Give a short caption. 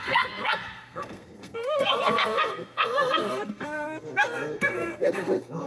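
Several puppies yipping, whining and barking, with high-pitched wavering cries overlapping one another.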